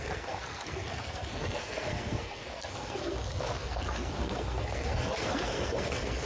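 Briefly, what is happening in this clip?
Small waves washing on a shallow sandy beach.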